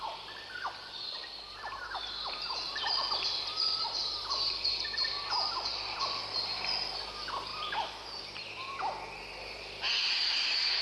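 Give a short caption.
Several birds singing together in a wet meadow.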